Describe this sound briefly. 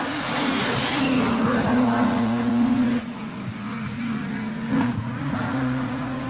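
Rally car engines at full throttle as cars pass at speed, the engine note climbing steeply in pitch through the revs and holding high between climbs, with the sound jumping abruptly where the clips change.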